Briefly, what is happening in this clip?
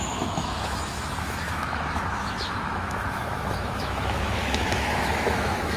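Steady road traffic from cars passing on a multi-lane street.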